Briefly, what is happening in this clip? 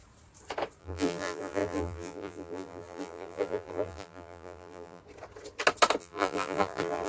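Hand screwdriver working screws out of the plastic side housing of a Daikin wall-mounted aircon indoor unit: a run of small clicks and scrapes.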